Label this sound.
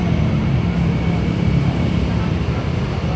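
engine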